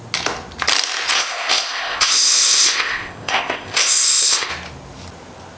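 Cordless power tool spinning bolts out of the underside of an aluminium-girdled 4G63 engine block: two short runs of the motor, about two and four seconds in, with clicks and metal clinks between.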